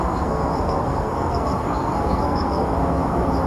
金獅步道, 新竹縣湖口鄉 - traffic sound
Near high-speed railroads, traffic sound, birds sound, Suona
Zoom H2n MS+XY